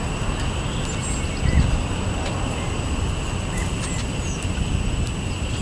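Small songbirds giving short, scattered chirps and call notes over a steady high background hum, with a brief low rumble about two seconds in.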